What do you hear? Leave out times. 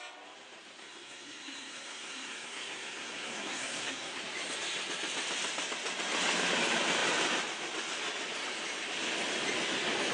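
Horn of a BNSF GE Dash 9-44CW diesel locomotive sounding the grade-crossing signal: two long blasts, a short one and a long one.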